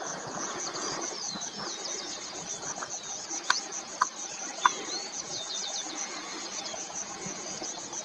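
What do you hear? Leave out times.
Steady, high-pitched, fast-pulsing chirr of insects, with thin whistled bird notes and scattered short sharp calls from a large flock of waterbirds.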